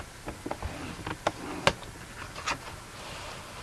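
Light clicks and taps of cardstock and a plastic paper trimmer as the card is slid along the ruler and lined up for the next score line, about nine sharp ticks over the first three seconds with a faint rustle of card.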